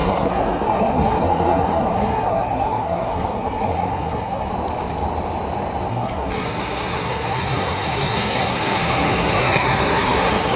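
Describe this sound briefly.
A Sheffield Supertram, a Siemens-Duewag articulated light-rail car, passes close by on street track.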